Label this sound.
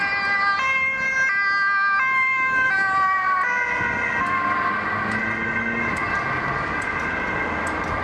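ambulance siren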